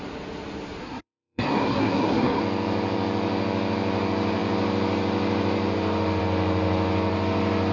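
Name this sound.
ventilation fan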